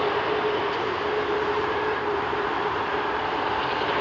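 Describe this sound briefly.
An Airbus A380's four Rolls-Royce Trent 970 turbofans running at take-off power during the take-off roll.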